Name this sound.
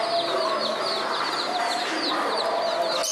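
small animal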